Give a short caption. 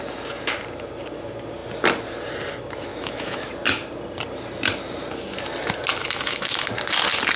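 Trading cards being handled on a table, with scattered light clicks and taps.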